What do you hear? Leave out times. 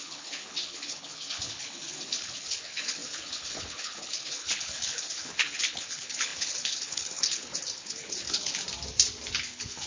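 Water running and splashing steadily, with many small sharp ticks in it.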